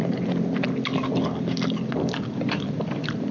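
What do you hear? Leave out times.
Close-miked chewing and biting of a mouthful of fried rice, with many sharp crunchy clicks throughout.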